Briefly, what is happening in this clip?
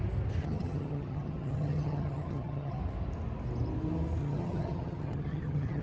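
City street traffic: a steady rumble of engines, with a coach bus in the street.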